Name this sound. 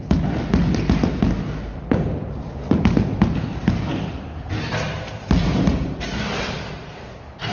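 rubber mallet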